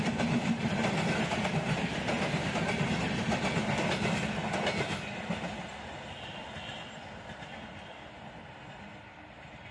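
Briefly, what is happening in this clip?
LHB passenger coaches of a superfast express passing at speed, a loud steady running noise of wheels on the rails.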